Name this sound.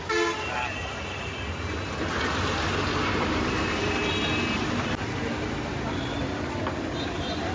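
vehicle horn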